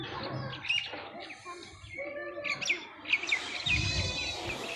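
Birds chirping: many short, quick calls, with a low rumble about three and a half seconds in.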